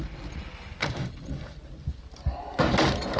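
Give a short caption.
A large redfish thrashing and flopping against a fibreglass boat's gunwale and deck, its body and tail slapping the hull in irregular thumps and knocks.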